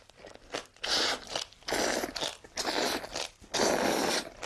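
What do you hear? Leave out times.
Close-miked eating of black-bean-sauce noodles: noodles slurped into the mouth and chewed, making many short clicks.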